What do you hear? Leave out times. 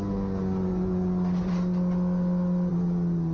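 K24-engined 2006 Honda Civic race car running hard at high revs, its four-cylinder note holding high and nearly steady.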